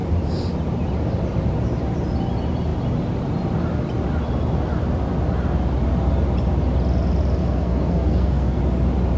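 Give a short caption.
Outdoor ambience: a steady low rumble like distant engine or traffic noise.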